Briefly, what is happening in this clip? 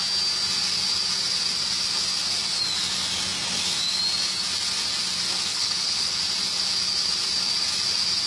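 Two brief knocks.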